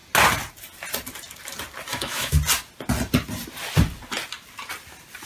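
Bubble wrap and cardboard rustling and crinkling as packs are lifted out of a cardboard shipping box. It opens with one sharp, loud crackle, then goes on as softer irregular rustles with a few light knocks.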